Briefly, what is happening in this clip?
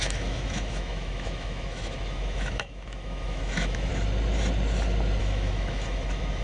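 Truck driving slowly over rough ground: a steady low engine and road rumble that swells and eases, with a few sharp knocks and rattles as it bumps along.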